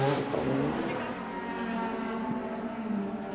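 Audi RS 5 DTM race car's V8 engine as the car pulls away from its pit stop, its note then holding a steady pitch down the pit lane.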